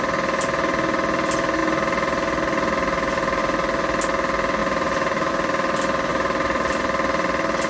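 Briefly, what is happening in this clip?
Super 8 film projector running: a faint, steady mechanical whir made of several held tones, with a few scattered small ticks.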